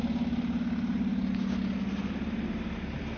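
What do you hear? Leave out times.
Diesel engines of a fire engine pumper and a ladder truck running, first idling steadily.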